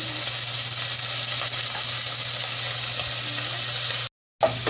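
Diced pork with garlic and onion sizzling steadily in oil in a stainless-steel pot. The sound cuts out for a moment near the end, and a few light knocks follow.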